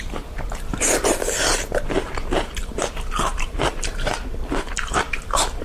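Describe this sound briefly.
Close-miked eating of raw marinated shrimp.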